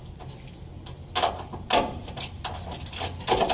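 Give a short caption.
Ratchet wrench clicking in short runs, with metal clinks and rattles, as the half-inch bolt of a ground wire is undone.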